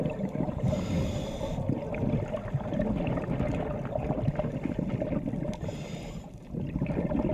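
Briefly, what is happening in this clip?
Scuba regulator breathing heard underwater.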